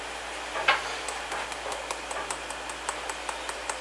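Ground nutmeg being shaken from a spice shaker over a bread and butter pudding: faint, even ticks about four or five a second, after a single small click about a second in.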